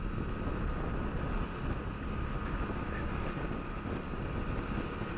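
Motorcycle ridden at a steady cruising speed: the engine runs evenly under a loud, steady rush of wind on the microphone, with a faint steady high whine.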